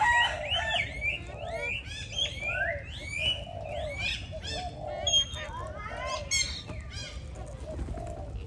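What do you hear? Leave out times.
A group of Alexandrine parakeets calling: many short, harsh chirps and screeches overlapping one another.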